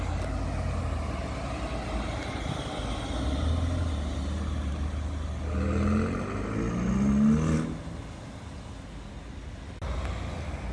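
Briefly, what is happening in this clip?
Sports car engines accelerating hard on a city street, their notes climbing through the revs in several separate runs, one rising and falling as a car passes; a few runs cut off suddenly.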